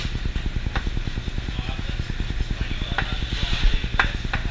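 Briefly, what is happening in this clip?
A chef's knife knocking on a cutting board a few separate times as tarragon is rough-chopped, over a steady low kitchen rumble.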